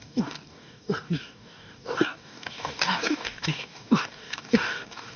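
Short animal calls, each falling in pitch, repeating about once a second, with a few splashes of hands working in shallow muddy water.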